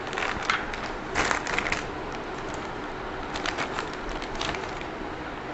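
Crinkling of a plastic flour packet being handled, in three short spells of crackly rustling.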